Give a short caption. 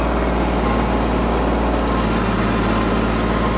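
Compact tractor engine running steadily, driving a PTO stump grinder whose 24-inch cutter flywheel is grinding a small cedar stump into chips.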